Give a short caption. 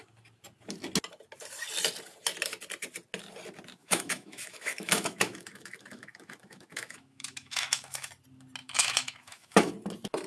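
Black plastic and aluminium parts of a router-table fence being handled and fitted together: irregular clicks, knocks and clatter of hard plastic against metal.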